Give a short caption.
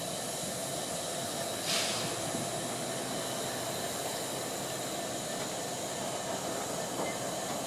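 Freight train diesel locomotives running with a steady engine drone, broken by four short bursts of hissing air from the air brakes.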